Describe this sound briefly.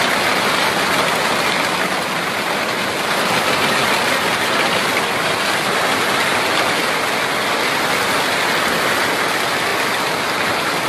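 Hail and heavy rain falling hard in a hailstorm: a loud, dense, steady hiss and patter.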